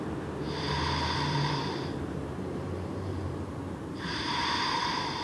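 A person breathing slowly and audibly in deliberate yoga breathing: two long breaths, each about a second and a half, the second starting about four seconds in.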